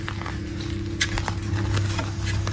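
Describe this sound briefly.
Month-old puppies scuffling and playing in a padded dog bed: scattered soft clicks and scratches from paws and claws on the bedding, over a steady low hum.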